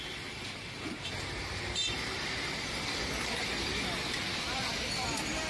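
Street traffic noise: a steady rumble with indistinct voices in the background, and a short sharp sound about one and a half seconds in.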